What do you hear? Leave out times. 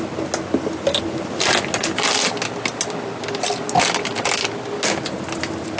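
Plastic zipper freezer bags crinkling and rustling in irregular bursts as raw chicken breast is packed into them and the bags are handled.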